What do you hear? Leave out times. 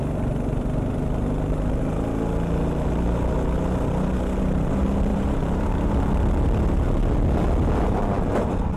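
Honda 390 cc four-stroke single-cylinder kart engine at racing speed, heard close up from the driver's helmet, its pitch rising and falling with the throttle.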